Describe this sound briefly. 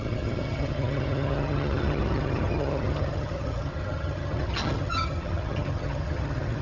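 John Deere hydraulic excavator's diesel engine running steadily under load as it digs.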